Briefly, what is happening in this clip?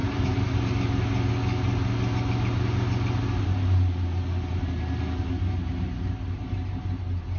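1984 GMC 3500's 350 V8 idling steadily, still cold and warming up after a start in about 3 °F weather.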